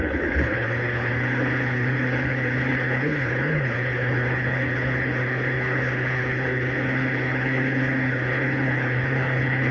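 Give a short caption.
Formula 1 car's turbocharged V6 engine idling right after start-up, with a steady pitch.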